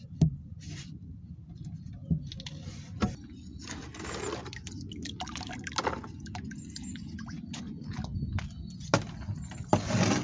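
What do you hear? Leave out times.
Brush sweeping and scraping loose ash, charcoal, clay, scale and dirt over wooden boards, in irregular short strokes.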